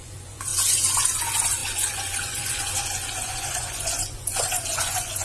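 Water pouring steadily into a bowl, starting about half a second in, with a brief break near the end.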